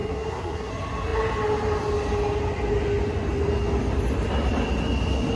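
Empty intermodal well cars rolling past on the rails: a heavy low rumble of wheels on track, with steady wheel squeal over it and a higher-pitched squeal joining near the end.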